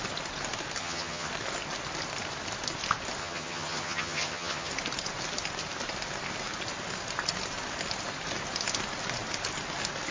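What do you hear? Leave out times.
Steady rain falling into a puddle: a constant hiss thick with many sharp individual drop splashes.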